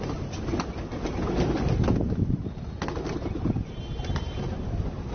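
A large flock of pigeons feeding and flapping at close range: a continuous flutter of wingbeats with scattered sharp clicks and taps.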